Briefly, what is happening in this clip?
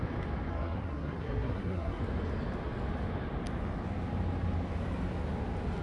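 A large container ship's engines running as it passes close by: a steady low rumble with a faint steady hum above it.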